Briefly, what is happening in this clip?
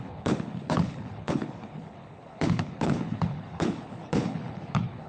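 Aerial firework shells bursting in quick succession.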